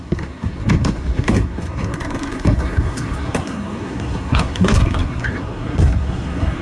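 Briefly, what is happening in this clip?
A string of sharp knocks and clunks of hands and feet on metal as someone climbs up through a hatch in a C-5A's fuselage.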